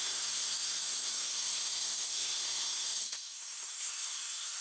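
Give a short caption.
Hercules 4.5-inch angle grinder with a Lenox Metal Max blade.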